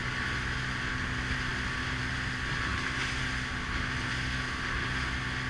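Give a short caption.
Motorboat engine running steadily underway, with water rushing past the hull and wind on the microphone.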